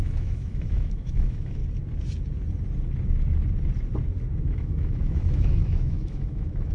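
Steady low rumble of a car on the move, heard from inside the cabin.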